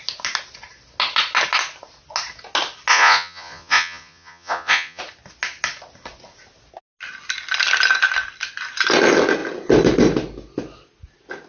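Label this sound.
pop-it toy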